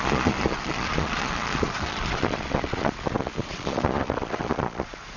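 Wind buffeting the microphone on a moving dog sled, with the sled's runners scraping over packed snow and irregular knocks and rattles as it bumps along.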